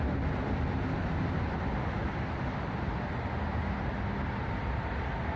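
Steady low rumble of an approaching diesel freight locomotive, mixed with city traffic noise, with a faint engine hum over it.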